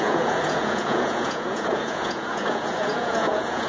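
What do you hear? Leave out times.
Long incense-stick extruding machine, driven by a 3 hp three-phase motor, running with a steady mechanical noise and frequent light clicks and knocks.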